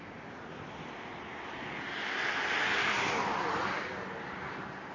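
Distant Airbus A320 jet engines rumbling as the airliner climbs away after takeoff, with a rushing noise that swells and fades over about two seconds in the middle.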